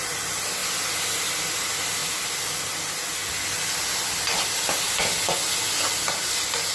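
Chopped onions and green chillies sizzling in hot oil in a kadai, a steady hiss. From about four and a half seconds in, a steel spoon clicks against the pan several times as they are stirred.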